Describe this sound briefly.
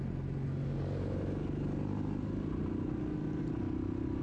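Engine noise from a running motor vehicle, a steady heavy rumble whose pitch drifts up and down.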